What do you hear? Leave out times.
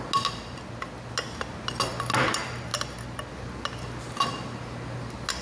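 Glass test tube clinking as it is handled in its rack: a scattered run of sharp clinks with short ringing.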